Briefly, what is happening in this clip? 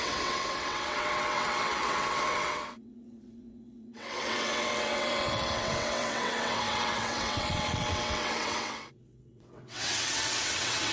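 Eufy cordless stick vacuum cleaner running in several long stretches broken by short gaps.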